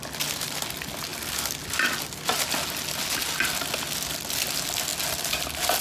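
Clear plastic wrapping crinkling and rustling as it is handled, with a few sharp crackles.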